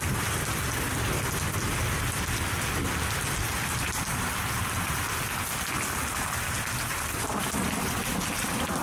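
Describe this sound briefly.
Thunderstorm: steady rain with a low rumble of thunder underneath.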